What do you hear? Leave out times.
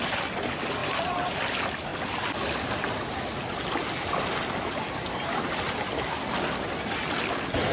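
Feet wading through shallow floodwater, with water sloshing and splashing at the steps and wind on the microphone.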